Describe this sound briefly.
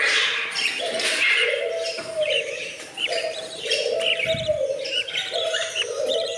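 Budgerigar chicks chirping and squeaking in the nest box, many short high calls throughout.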